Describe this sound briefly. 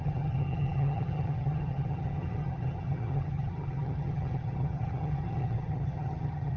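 Dubai Metro train running, heard from inside the carriage.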